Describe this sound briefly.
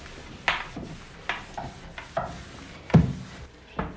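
Kitchen clatter.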